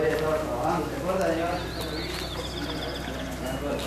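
Indistinct voices talking, with a small bird's high, rapid trill coming in about two seconds in and lasting a couple of seconds.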